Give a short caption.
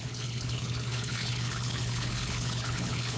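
Water running steadily, with a steady low hum underneath.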